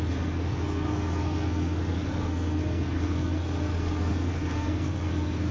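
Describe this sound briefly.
New Holland tractor engine running at a steady working speed, a constant low drone heard from inside the cab.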